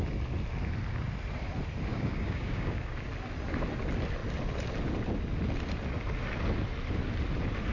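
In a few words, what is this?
wind noise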